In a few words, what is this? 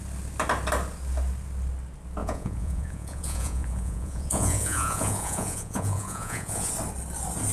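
spoon stirring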